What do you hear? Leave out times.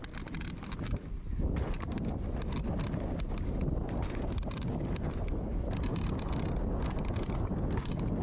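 Mountain bike riding fast down a dirt forest trail: tyres rolling over dirt with frequent rattles and knocks from the bike over bumps, and wind rushing over the microphone.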